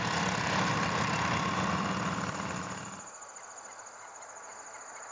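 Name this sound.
motorcycle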